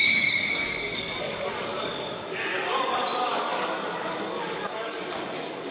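Referee's whistle blown in a large gym: one long steady blast at the start that fades over about two seconds. It is followed by basketball game noise: a ball bouncing, short high squeaks and players' voices echoing in the hall.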